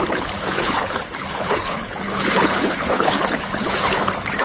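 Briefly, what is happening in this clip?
Small sea waves splashing and washing close by.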